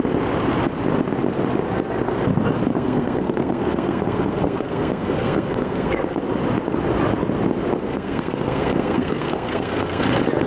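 A distant fireworks display going off, heard as a steady, dense rumble and crackle of many small bursts with no single bang standing out.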